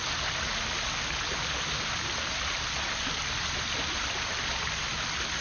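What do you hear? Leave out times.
Tiered fountain's water spilling from its bowl and splashing into the basin below: a steady, even splashing that does not change.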